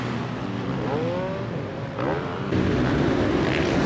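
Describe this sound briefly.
Several motocross bike engines racing on the track, their pitch rising and falling as the riders rev up and shift.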